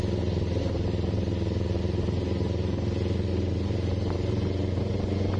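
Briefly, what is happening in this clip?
Carbureted Kawasaki Ninja 250 parallel-twin engine running steadily as the motorcycle is ridden at a low, even pace, heard from the rider's seat.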